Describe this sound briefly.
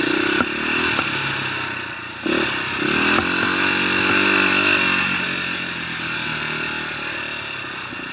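Dirt bike engine being ridden, revving up and down as the throttle is worked, with the throttle lifted briefly a few times. A few sharp knocks stand out over the engine.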